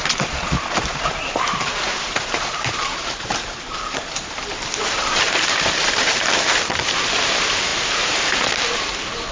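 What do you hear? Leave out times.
A person climbing a slender tree trunk by hand and with bare feet: scuffs and scattered sharp clicks against the bark, with rustling foliage.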